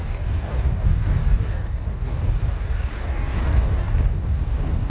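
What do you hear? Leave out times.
Sea waves washing over and breaking against a rocky shore, with wind buffeting the microphone in a constant low rumble.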